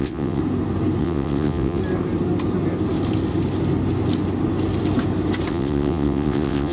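Steady low cabin hum of a Boeing 747-400 heard from inside at a window seat, its engines running on the ground, with scattered faint clicks and rattles.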